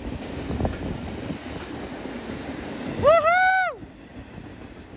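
Double-stack container cars of a freight train rolling past: a steady rumble of wheels on rail, with wind on the microphone. A man gives a loud whoop about three and a half seconds in, and the rumble is lower after it.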